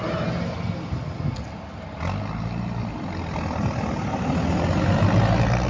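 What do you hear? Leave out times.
Large diesel farm tractors driving past one after another.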